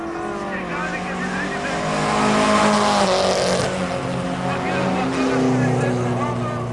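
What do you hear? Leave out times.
Drag-race cars accelerating hard down the strip.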